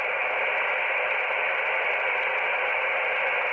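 Icom IC-718 HF transceiver receiving on 60-metre upper sideband with no station transmitting: a steady hiss of band noise, narrowed by the receiver's voice filter.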